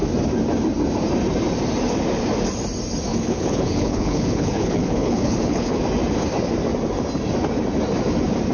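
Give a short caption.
Freight train of flatcars loaded with steel trash containers rolling past close by: a steady, loud rumble and clatter of steel wheels on the rails.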